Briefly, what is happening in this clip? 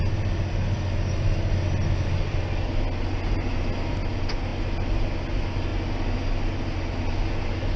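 John Deere 6190R tractor's six-cylinder diesel engine running steadily under load while pulling a plough, heard from inside the cab.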